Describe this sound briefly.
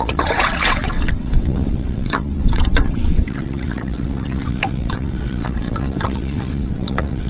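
Small wooden outrigger boat riding at sea, with a steady low rumble underneath and scattered knocks and taps against the hull as a hand line is worked over the side.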